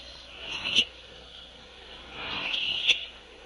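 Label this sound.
songbird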